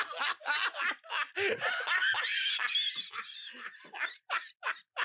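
Hearty laughter from more than one person right after a joke, thinning out into short breathy gasps about three a second near the end.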